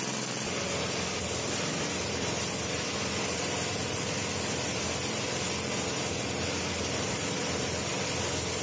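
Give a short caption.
Air compressor running steadily while a spray gun hisses, spraying primer.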